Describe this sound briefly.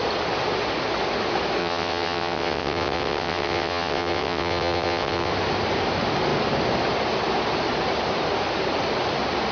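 A fast, shallow river rushing and splashing over rocks in a riffle, a steady, even rush of water.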